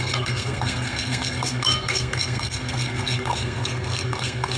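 A spoon rapidly beating dalgona coffee mixture (instant coffee, sugar and hot water) in a ceramic bowl, whipping it toward a foam: a quick run of scraping and clinking against the bowl, with one louder ringing clink about two seconds in.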